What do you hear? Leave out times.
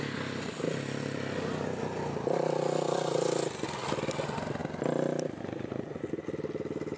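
450cc four-stroke motocross bike riding a dirt track, its engine revving in several hard surges as the throttle is opened and closed.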